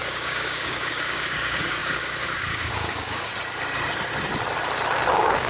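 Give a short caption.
A motor vehicle moving along a road.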